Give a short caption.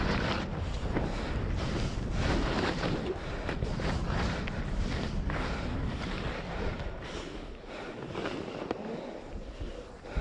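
Skis hissing and scraping through snow in a run of turns, with wind rushing over the microphone.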